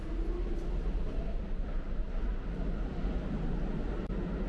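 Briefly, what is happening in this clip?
New York City subway train running, a loud steady rumble.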